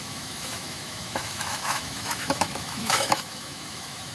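Young rubber-tree leaves rustling and crumpling as they are pushed by hand into a small metal cooking pot, a few short handling noises with the loudest about two and a half seconds in.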